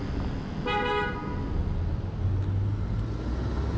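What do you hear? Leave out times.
Street traffic and road rumble heard while riding.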